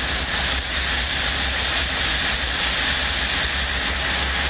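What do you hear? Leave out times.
Helicopter in steady cruising flight heard from a camera mounted on its outside: a continuous low rotor and engine drone mixed with a hiss of wind rushing over the microphone.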